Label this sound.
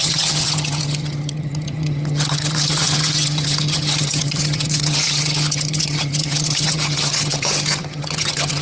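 dry leaves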